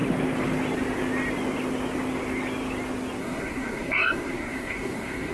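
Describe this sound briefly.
Birds calling at a distance: many short, high chirps throughout.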